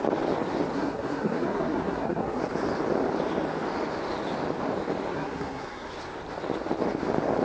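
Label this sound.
bike tyres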